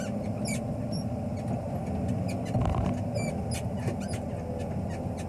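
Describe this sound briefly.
Wheel loader's diesel engine running steadily, heard from inside the cab, with a whine that wavers slowly in pitch.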